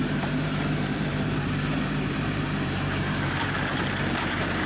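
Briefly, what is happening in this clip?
Compact CAT mini excavator's diesel engine running steadily under load as the machine climbs out of a deep pit on its tracks.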